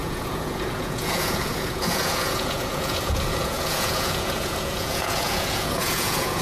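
A flour tortilla rustling in several soft bursts as it is folded and rolled up by hand around a fajita filling, over a steady hiss.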